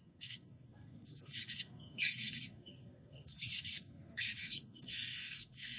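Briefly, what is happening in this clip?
Blue-crowned hanging parrot (serindit) giving shrill, high-pitched chirping calls, each short and sharp, in quick runs.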